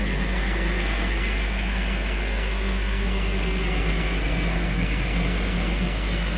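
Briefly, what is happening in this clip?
Steady dark ambient drone soundtrack with a deep low rumble and held tones, no beat.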